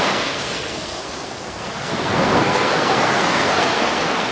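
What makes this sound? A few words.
sea waves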